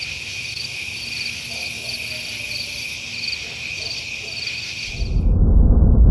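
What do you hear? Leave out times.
Crickets chirring.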